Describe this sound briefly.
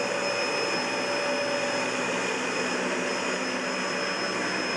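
Dyson DC65 Ball Animal bagless upright vacuum cleaner, fitted with a Panasonic blower motor, running continuously while it is pushed back and forth over carpet: a steady rush of air with a high whine on top.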